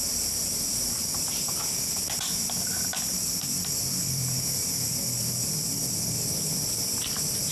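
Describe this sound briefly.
Insects chirring steadily at a high pitch.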